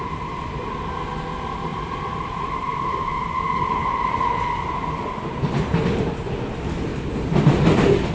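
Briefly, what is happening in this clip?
SMRT C751B train in motion, heard from inside the car: a steady high whine from its traction equipment over wheel-on-rail running noise.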